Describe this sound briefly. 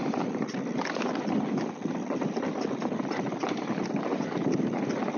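Mountain bike rolling down a rocky trail: tyres crunching over small stones, with a constant clatter of small knocks from the bike over the bumps.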